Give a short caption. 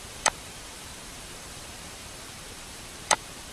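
Computer mouse button clicking.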